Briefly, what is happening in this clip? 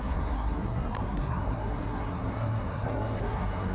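City street ambience dominated by road traffic running past steadily.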